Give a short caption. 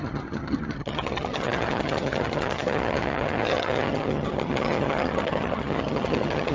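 Summer toboggan sled running fast down a stainless-steel trough, its wheels giving a continuous rapid rattling clatter against the metal.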